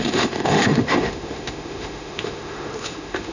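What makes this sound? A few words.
cutlery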